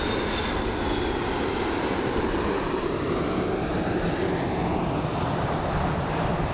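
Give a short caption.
McDonnell Douglas MD-82 airliner on landing approach: the steady roar of its two rear-mounted Pratt & Whitney JT8D turbofans, with a deep rumble beneath.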